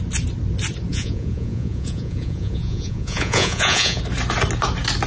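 A perfume atomizer sprayed onto a fingertip: a couple of short, faint hissing puffs about three to three and a half seconds in, with faint handling rustles before them.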